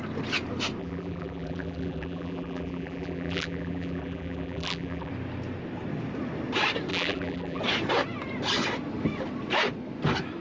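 Boat's outboard motor running at idle with a low steady hum that drops away about six seconds in, with scattered sharp clicks and knocks, coming thicker in the last few seconds.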